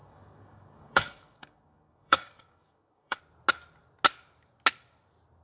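A wooden baton striking the spine of a Timber Wolf bowie knife, driving its 11-inch steel blade down through a split of firewood and a knot. Six sharp knocks, each with a short ring from the blade, coming quicker after the first three.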